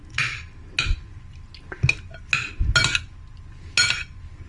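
Metal spoon clinking against a ceramic plate while stirring chopped mushrooms and onion: about seven short, irregular clinks with a brief ring.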